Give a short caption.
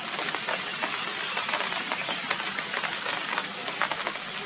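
Steady, faint crackling hiss of outdoor background noise.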